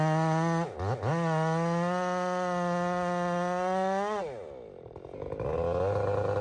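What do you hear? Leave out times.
Two-stroke chainsaw cutting timber, its engine pitch repeatedly rising and dipping as the chain loads up in the cut, with brief drops in throttle.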